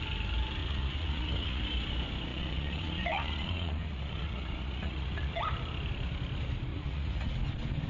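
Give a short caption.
Car engine idling, heard from inside the cabin as a steady low rumble.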